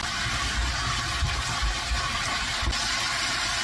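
Vegetables and minced meat sizzling in hot oil in a stainless steel frying pan: a steady hiss, with a couple of soft low knocks.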